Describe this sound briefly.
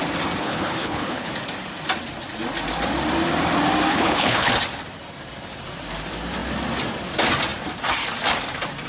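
WhiteGMC garbage truck's Cummins L10G natural-gas engine revving hard while the Amrep Rail Arm automated side loader works.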